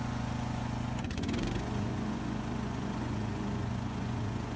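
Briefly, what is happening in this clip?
Craftsman riding lawnmower engine, just started, running steadily at a loud, even level.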